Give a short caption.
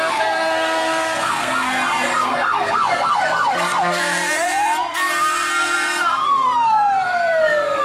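Several fire truck sirens sounding at once, their slow rising-and-falling wails overlapping out of step.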